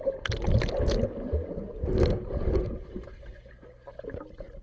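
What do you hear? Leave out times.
Swimming-pool water gurgling and sloshing around a camera held underwater, with scattered knocks and bubbling.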